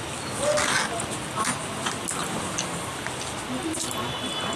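Close-miked chewing of instant noodles, soft wet mouth sounds broken by a few sharp clicks, the loudest about one and a half seconds in.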